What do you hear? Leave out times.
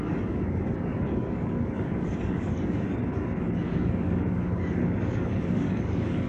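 Old Niederfinow boat lift's drive machinery running while the trough moves, a steady mechanical hum with a few faint constant tones.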